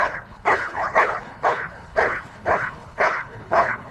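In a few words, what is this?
dog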